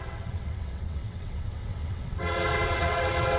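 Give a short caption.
Amtrak locomotive horn sounding a chord of several tones in long blasts.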